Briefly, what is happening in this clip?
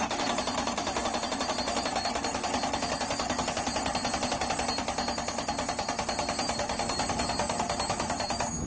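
A tractor-mounted hydraulic post driver runs with a steady hum.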